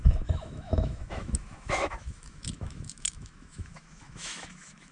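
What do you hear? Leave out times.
Shar-Pei dog plowing through deep powder snow close to the camera: irregular crunches and thuds of snow.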